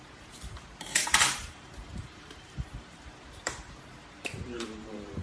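Scissors snipping paper and then set down on a table with a metal clatter, loudest about a second in, followed by a few small sharp clicks as a plastic glue stick is picked up.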